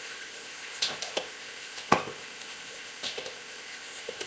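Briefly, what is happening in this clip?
Mutton frying in a large aluminium pot with a steady sizzle. Over it come scattered sharp clicks and knocks of crockery and utensils being handled.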